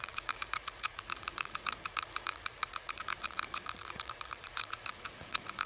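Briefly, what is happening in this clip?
A metal tongue ring clicking against the teeth, a rapid, irregular run of sharp mouth clicks close to the microphone, heard through a surgical face mask.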